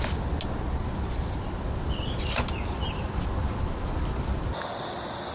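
A few short plastic clicks as a four-pin power-window relay is pulled from and pushed back into the underhood fuse box; the loudest click comes about two seconds in. A steady high insect drone runs under it.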